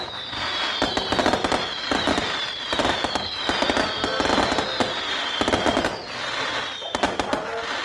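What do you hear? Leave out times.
Fireworks finale barrage: dense crackling and popping from many shells bursting at once.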